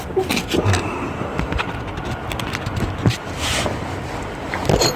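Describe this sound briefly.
Scattered metallic clinks and short scrapes of hand tools being handled.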